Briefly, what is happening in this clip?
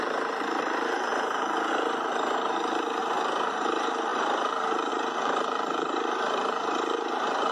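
Borewell drilling rig and its truck-mounted air compressor running steadily while boring a well. The noise is loud and unbroken.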